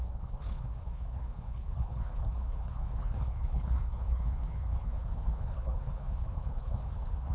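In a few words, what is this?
horse hooves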